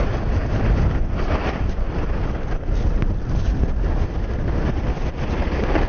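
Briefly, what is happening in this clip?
Skis sliding and scraping over hard-packed snow at speed, with wind buffeting the microphone.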